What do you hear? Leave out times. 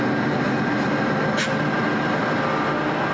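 Pacific National NR class diesel-electric locomotives hauling a container train. The engines run with a steady drone that slowly grows louder.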